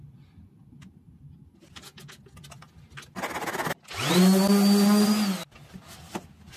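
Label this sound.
sander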